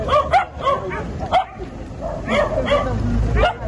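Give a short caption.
Dogs barking repeatedly over people's voices.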